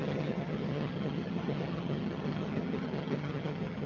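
Scooter engines idling, a steady fast pulsing that holds throughout.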